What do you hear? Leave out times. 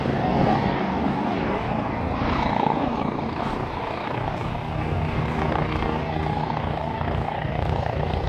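Messerschmitt-Bölkow-Blohm Bo 105 C twin-turbine helicopter flying aerobatics: its rotor beats steadily over the turbine noise, and the sound swells and fades as the helicopter turns through its manoeuvres.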